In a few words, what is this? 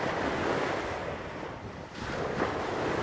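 waves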